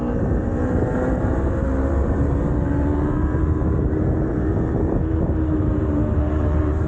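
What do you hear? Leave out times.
Kawasaki Ninja 250R's parallel-twin engine pulling through a series of bends, its note rising and falling gently with the throttle.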